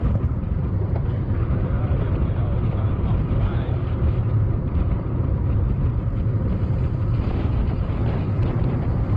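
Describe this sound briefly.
Steady wind rush buffeting an action camera's microphone on a road bike riding at about 32 km/h, mixed with tyre and road noise.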